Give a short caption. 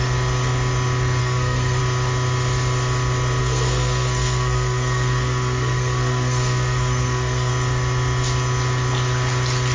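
Water sloshing and churning as densely stocked tilapia crowd at the surface of the pond, over a steady electric motor hum.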